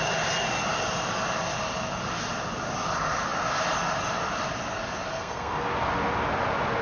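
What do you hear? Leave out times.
Jet airliner engines passing close by.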